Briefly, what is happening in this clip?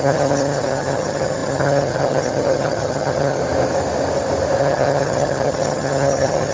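Road vehicle driving at speed: a steady drone of engine, tyre and wind noise.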